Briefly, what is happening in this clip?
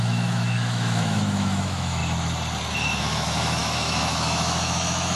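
M60 tank's V12 diesel engine running as the tank drives on its tracks.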